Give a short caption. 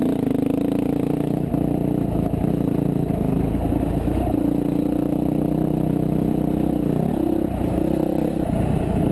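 Honda CRF450R dirt bike's single-cylinder four-stroke engine running under load on a trail ride, its revs rising and falling over and over with the throttle.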